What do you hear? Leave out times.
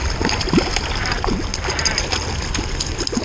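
Stream water lapping over a low rumble, with scattered small splashes from a hooked rainbow trout thrashing at the surface.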